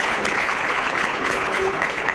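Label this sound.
applause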